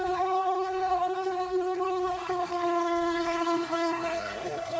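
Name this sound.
train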